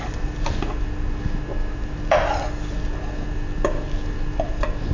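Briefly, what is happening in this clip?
A few scattered light taps and clicks of a spoon against a plate as spices are scraped off into a food processor bowl.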